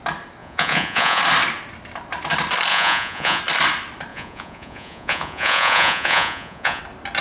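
Cordless power driver spinning out the bottom bolts of rail angle brackets on an aluminium deck rail, running in several short bursts of under a second each with pauses between, a rattling mechanical whir as each bolt is loosened.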